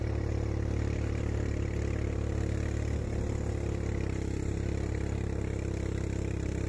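ATV quad bike engine idling steadily.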